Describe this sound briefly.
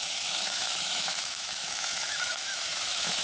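Bacon, onion and mushroom sizzling loudly as they fry in oil in a nonstick pot, stirred with a wooden spatula that knocks against the pan a few times.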